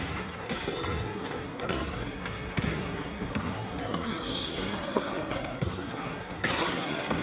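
A basketball being dribbled on a wooden gym floor, a series of sharp bounces, with sneakers squeaking in short high chirps as players run.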